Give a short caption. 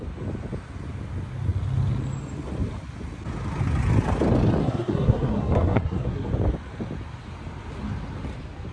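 Outdoor street noise: a motor vehicle running, with wind buffeting the microphone.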